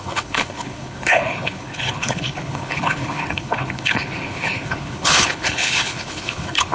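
Close-up chewing of food, with scattered small crunches and mouth clicks, and one louder, longer sound near the end.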